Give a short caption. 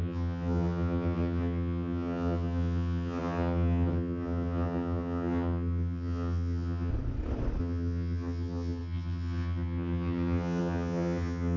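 Dirt bike engine running under the rider, heard from on the bike as it rides a rough trail.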